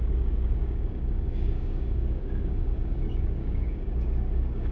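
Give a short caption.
Steady low rumble of road vehicles in traffic.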